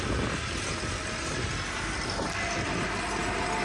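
Full-size diesel farm tractors running under load while levelling dirt, a steady low rumbling clatter; a thin steady higher note joins about halfway through.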